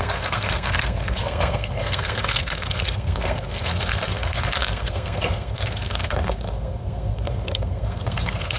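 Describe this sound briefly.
Small pet rodent burrowing through wood-shaving and paper bedding: irregular bouts of crinkling and rustling, with quieter gaps between them.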